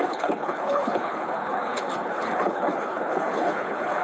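Steady outdoor background noise on a body-worn camera, with a few light knocks and rustles from the patrol car's rear door and the person climbing into the back seat.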